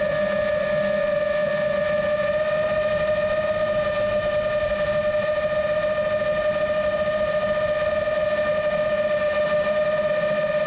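GepRC MOZ-7 7-inch long-range FPV quadcopter's motors and propellers whining steadily in cruise flight, one nearly constant pitch with a dense low rumble under it.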